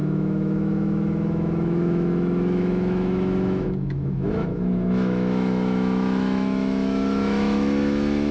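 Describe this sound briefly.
Chevrolet Camaro SS's 6.2-litre V8 with straight headers, heard from inside the cabin while driving.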